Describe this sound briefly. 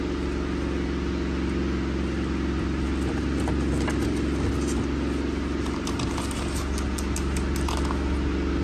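A steady low hum with a fixed pitch runs underneath.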